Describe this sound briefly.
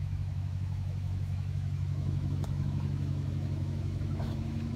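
A steady low engine hum, like a motor idling.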